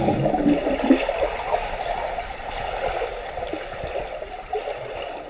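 Water in a swimming pool as heard underwater: a muffled rushing and bubbling that slowly fades out.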